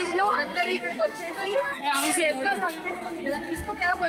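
Speech: a woman talking, with people chattering behind her.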